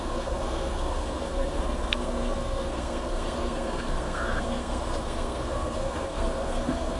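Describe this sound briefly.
Steady hum of reef aquarium equipment with water bubbling and trickling, and a few faint clicks.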